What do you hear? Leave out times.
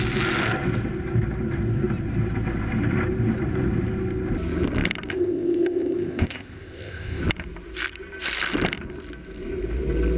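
Mercury outboard motor running steadily at speed on a rigid inflatable boat pounding through rough sea, with the hull slapping on the waves, several loud rushes of spray, and wind buffeting the microphone.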